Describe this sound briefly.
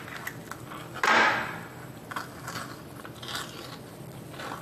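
Metal spoon scooping soft, ripe avocado flesh out of its skin, with faint scrapes and small taps.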